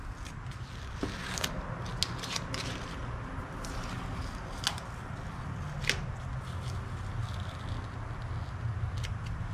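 Scattered light clicks and taps from handling the metal parts of an antique drill press, over a steady low hum.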